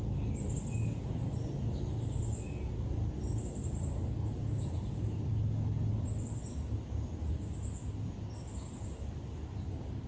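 Outdoor ambience: a low steady rumble under short, high chirps that repeat about once a second.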